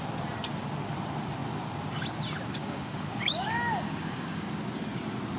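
Steady outdoor hum of distant road traffic. Around the middle come a few brief, high animal calls, each rising and then falling in pitch.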